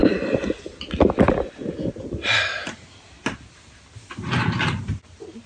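Handling noise: a cluster of knocks and thumps, two of them sharp and loud, as the phone camera is moved and set down, then two short bursts of rustling with a click between them.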